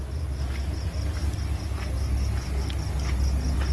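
Crickets chirping in an even, high-pitched pulse of about six beats a second, over a loud steady low rumble and a few faint ticks.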